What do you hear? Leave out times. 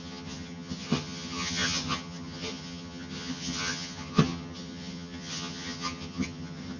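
Hands kneading whole wheat dough in a wooden bowl: soft irregular squishing and slapping of the dough.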